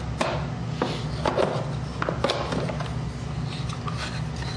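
Handling noise: a few sharp clicks and knocks as a plastic caliper case is shut and put away and a small wooden instrument box is lifted out of a steel toolbox drawer, over a steady low hum.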